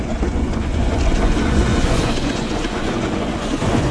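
Avalanche rumbling: a loud, continuous low rumble of snow sliding down a mountainside, growing slightly louder after about a second.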